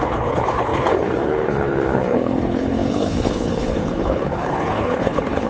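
KTM TPI two-stroke enduro dirt bike engine being ridden on a trail, the throttle opening and closing so the pitch swoops up and down several times.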